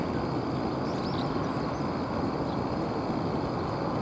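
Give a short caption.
A steady low rush of outdoor background noise.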